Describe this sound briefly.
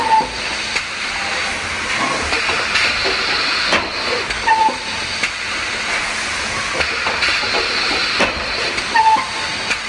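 Pneumatic furniture-testing machines running: a steady hiss of compressed air with scattered valve clicks and knocks, and three short high beeps.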